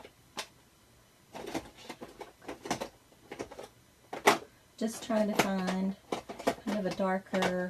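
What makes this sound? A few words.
voice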